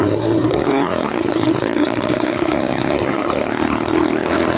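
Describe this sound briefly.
Kawasaki KLX dirt bike with a 177 cc stroker kit, its single-cylinder four-stroke engine heard close up from on board, revving up and backing off over and over as it is ridden hard. The pitch keeps climbing and falling, with brief drops in level as the throttle is shut.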